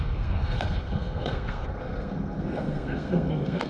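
Baseball smacking into leather gloves as a pitch is thrown and caught: three sharp pops, about a second in, one and a half seconds in, and near the end, over a low rumble of wind on the microphone.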